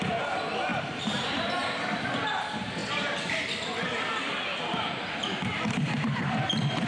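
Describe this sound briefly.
Gym game sound: a basketball dribbling and bouncing on a hardwood court under steady overlapping chatter and shouts from players and spectators, echoing in a large hall.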